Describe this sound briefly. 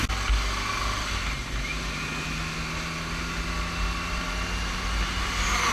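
Touring motorcycle cruising on the road, its engine drone mixed with wind and road noise picked up by the bike-mounted cameras.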